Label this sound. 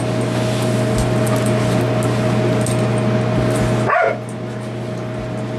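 dog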